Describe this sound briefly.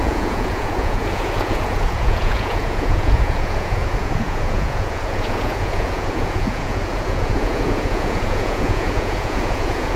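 Small waves washing and lapping over a flat sandy shore in a steady, continuous rush, with a low rumble of wind on the microphone underneath.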